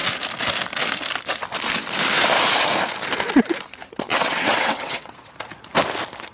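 A plastic bag of ice crinkling open, then ice cubes pouring and clattering into a collapsible fabric bucket, followed by a few sharp knocks as plastic cola bottles are pushed down into the ice.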